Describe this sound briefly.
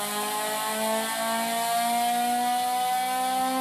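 Acura RSX's K20 four-cylinder engine in a full-throttle pull on a chassis dyno.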